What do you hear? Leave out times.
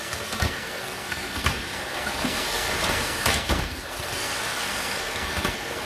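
Steel trolley wheels rolling along a Unistrut channel rail under a hanging electric hoist: a steady rattling rumble with several sharp knocks along the way.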